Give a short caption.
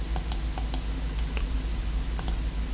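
Computer mouse clicking: scattered single clicks and a few quick runs of clicks, over a faint steady low hum.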